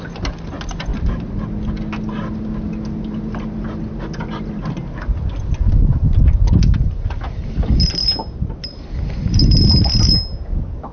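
A spinning reel cranked by hand, with a run of small clicks, a steady low hum for a few seconds early on, heavier handling bumps about five and a half and nine and a half seconds in, and short high squeaks near the end.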